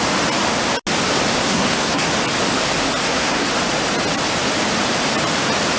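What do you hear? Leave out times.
River water pouring steadily over a low weir, a constant rushing sound.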